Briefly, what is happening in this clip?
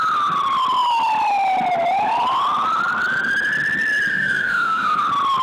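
Ambulance siren, heard from inside the cab.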